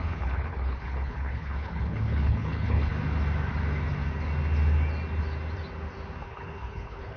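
Wind buffeting the microphone with a gusty low rumble. Behind it, a passenger train can be heard approaching in the distance as a faint thin tone that grows clearer toward the end.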